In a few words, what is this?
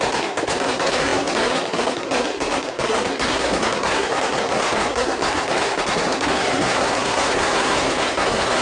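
firecrackers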